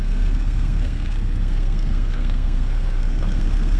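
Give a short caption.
Floodwater sloshing and swishing as a vehicle pushes through knee-deep water, over a steady low rumble, with scattered small splashes.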